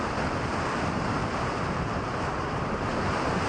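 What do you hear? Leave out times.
Wind rushing over the microphone of a camera mounted under the wing of a radio-controlled model plane in flight.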